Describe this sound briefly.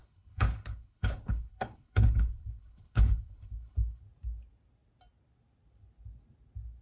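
Kitchen tap running steadily into a stainless steel sink while raw chicken drumsticks are rinsed by hand.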